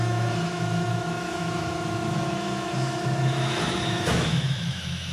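Hydraulic pump motor of a Piqua 40 series vertical baler running with a steady whine over a low hum. About four seconds in there is a clunk and the whine stops, leaving a lower hum.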